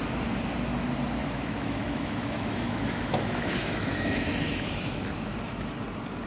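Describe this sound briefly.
Edinburgh tram (CAF Urbos 3) running on street track.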